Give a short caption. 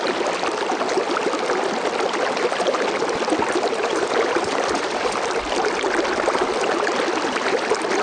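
Shallow river running over rocks close by: a steady rush of flowing water.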